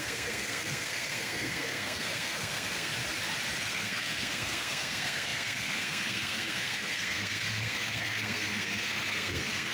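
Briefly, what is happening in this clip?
Torrential rain pouring down in a steady hiss. It is broken by two brief low rumbles.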